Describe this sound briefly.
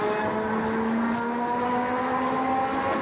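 Electric streetcar accelerating: a motor whine of several tones rising slowly in pitch over the rumble of running.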